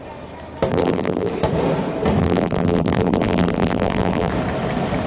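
Football stadium crowd noise that jumps sharply louder about half a second in and stays up, with many quick sharp claps in the mix.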